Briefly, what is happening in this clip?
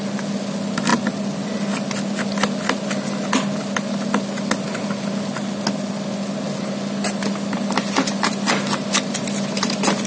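Scattered light clicks and taps of fingers and a screwdriver handling parts inside an open Dell Precision 5520 laptop chassis, in irregular clusters, over a steady low hum.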